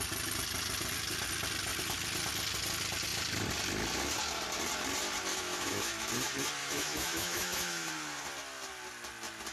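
Polaris 700-based two-cylinder two-stroke snowmobile engine running rich. It runs steadily, is revved in several quick surges from about three and a half seconds in, and falls back in pitch near the end.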